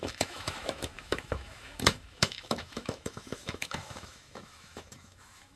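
A run of irregular light knocks and clicks, coming thick at first and thinning out after about three seconds.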